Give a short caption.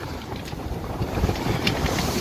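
Wind buffeting the microphone over water rushing along the hull of a Hawk 20 sailing day boat beating to windward in a swell.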